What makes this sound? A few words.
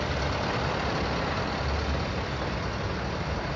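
truck engine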